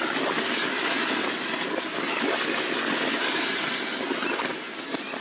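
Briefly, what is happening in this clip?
Truck engine running and fading away as it drives off. Birds chirp over it: a few single chirps.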